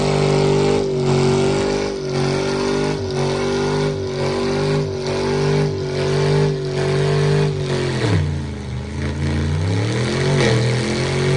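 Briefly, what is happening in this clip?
Mega truck engines held at high revs under heavy load as the trucks pull against each other in a tug-of-war, a steady engine tone with a regular pulsing.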